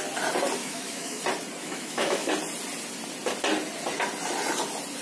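Flat metal spatula scraping and stirring a thick besan paste in a metal kadai while it cooks down for mohanthal: short scrapes about once a second, unevenly spaced, over a low steady hiss.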